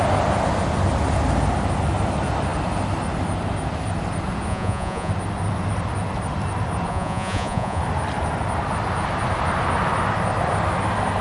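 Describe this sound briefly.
Road traffic passing.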